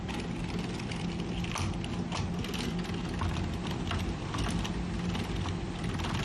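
PR2 robot running with a steady low hum, overlaid by irregular light clicks and taps as its gripper fits a gear onto a peg.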